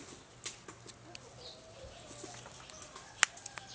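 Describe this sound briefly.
Small wet clicks and soft rustles of cabbage leaf and green onion stalk being handled as the stalk is tied around a cabbage roll on a wooden cutting board.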